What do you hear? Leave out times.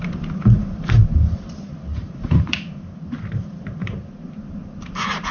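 Posca PC-3M paint marker writing on sketchbook paper: a series of short scratchy strokes as a word is written letter by letter.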